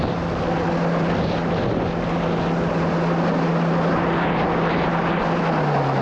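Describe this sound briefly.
Kawasaki SX-R 1500 stand-up jet ski's four-cylinder four-stroke engine running steadily at speed over a rush of wind and water.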